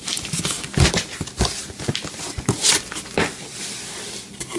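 Cardboard shipping box being opened by hand: a few sharp knocks and bumps of the cardboard flaps, the loudest about a second in, over light rustling of cardboard and packing paper.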